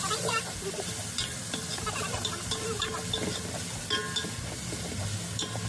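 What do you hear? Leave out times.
Onions, tomatoes, green chillies and ginger garlic paste sizzling in hot oil in a steel pot while a wooden spatula stirs them.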